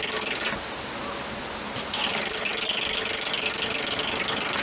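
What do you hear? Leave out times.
Bicycle rear-hub freehub pawls ratcheting as the rear wheel turns.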